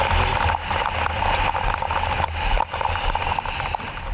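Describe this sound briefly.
Motocross bike engine running hard under load, its pitch climbing and falling again and again as the rider opens and shuts the throttle and changes gear.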